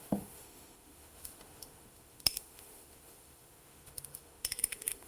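Light handling clicks of a metal Schaller strap lock being fitted onto a guitar strap: a soft knock just after the start, a single sharp click about two seconds in, and a quick run of small clicks near the end.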